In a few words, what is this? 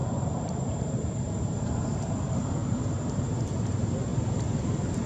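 vehicle engine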